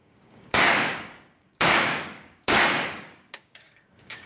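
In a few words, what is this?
gunshot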